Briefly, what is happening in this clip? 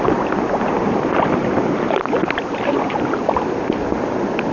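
Flowing river water around a wading angler, with scattered small splashes from a hooked brown trout thrashing at the surface as it is brought to the net.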